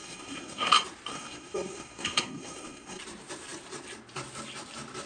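Hands kneading moist bulgur in a stainless steel bowl, with irregular knocks and clinks from the metal bowl, the sharpest about half a second in.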